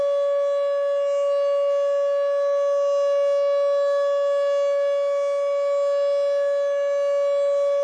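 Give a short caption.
Fedelcode dual-rotor Mach 5 outdoor warning siren sounding the full-alert signal, a loud steady tone held at one pitch with no rise or fall. It runs sluggishly and never reaches full speed.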